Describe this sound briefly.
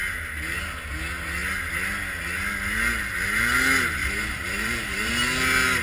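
Arctic Cat M8 snowmobile's two-stroke engine revving up and down over and over as it works through deep powder.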